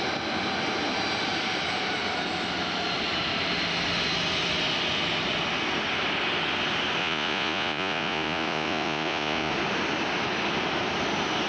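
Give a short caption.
Jet airliner engines running, a steady loud rushing noise with a faint turbine whine that drifts slowly in pitch.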